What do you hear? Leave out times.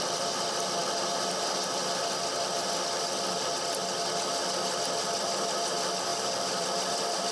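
TOS SN63B lathe running under a turning cut, its gear train whining steadily while a DCMT carbide insert cuts the outside of a metal wheel hub and chips break off.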